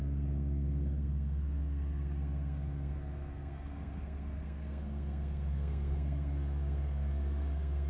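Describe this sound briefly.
Douglas DC-3's twin radial piston engines and propellers droning steadily, heard from inside the cabin during the climb after takeoff.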